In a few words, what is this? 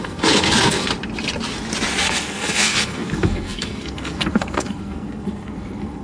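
packaging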